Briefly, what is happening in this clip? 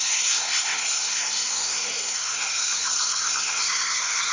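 Birds calling and chirping over a steady high insect drone: repeated rapid trilled calls, short calls and scattered clicks, like a forest dawn chorus.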